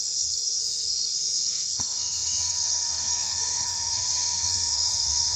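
Nocturnal insect chorus of tropical forest: a dense, steady high-pitched trilling. A second, lower steady call joins about one and a half seconds in.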